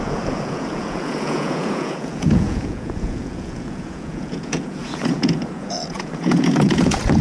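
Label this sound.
kayak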